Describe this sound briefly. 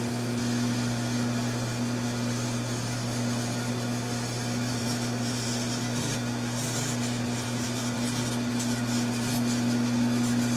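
Taig CNC mill's spindle running steadily while a 1/8-inch end mill engraves pink foam: a constant low hum with an even hiss of cutting over it.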